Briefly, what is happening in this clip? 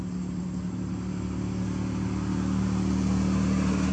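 A motor vehicle passing.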